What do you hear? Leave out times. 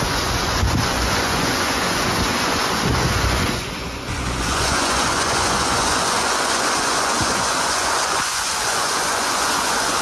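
Loud rushing and splashing of floodwater as a vehicle drives through a flooded street, pushing a bow wave.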